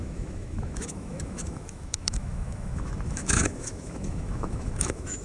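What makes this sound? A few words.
motorcycle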